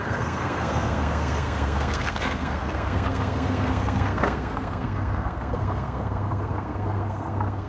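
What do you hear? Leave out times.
A Volkswagen car driving up a country lane and pulling into a farmyard.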